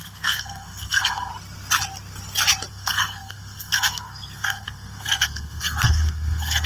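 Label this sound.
footsteps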